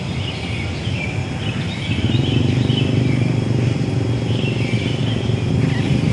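Outdoor ambience of birds and insects chirping, with a low steady hum joining about one and a half seconds in.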